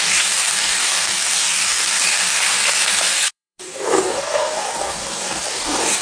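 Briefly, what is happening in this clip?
Pork belly pieces frying in oil in a pot.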